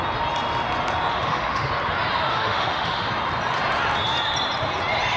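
Steady crowd chatter in a large gym during a volleyball rally, with a few sharp knocks from the ball being played, about half a second apart early on.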